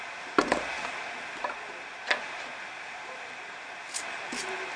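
A knife cutting slices off a raw potato held in the hand, giving a few faint, scattered clicks as the blade goes through and the slices drop into a baking tray.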